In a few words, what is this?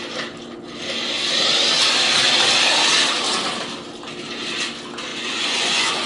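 RC truck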